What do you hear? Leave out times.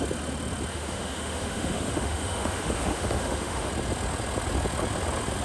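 Riding on a motorcycle in traffic: the engine running under a steady rush of road and wind noise, with no breaks.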